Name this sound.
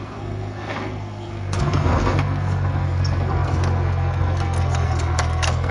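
diesel engine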